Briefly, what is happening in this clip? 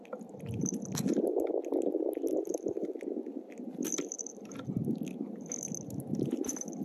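Domestic cat chewing and biting close to the microphone, with irregular wet mouth sounds and clicks.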